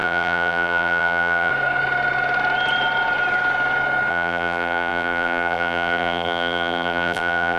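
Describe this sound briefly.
A steady, unchanging high-pitched tone sounds throughout.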